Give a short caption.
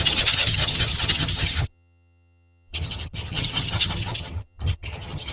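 Fast back-and-forth shading strokes of a drawing tool scratching on paper.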